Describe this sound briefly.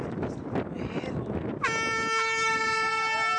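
Shouting voices over a noisy background.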